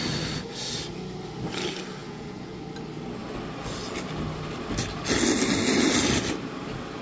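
A person eating janchi-guksu noodles in anchovy broth with kimchi, slurping and chewing, in short noisy bursts. The loudest burst comes about five seconds in and lasts a little over a second.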